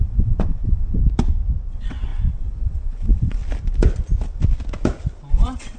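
Axe chopping firewood: a quick, uneven series of sharp strikes into wood, with a short wavering squeak about five and a half seconds in.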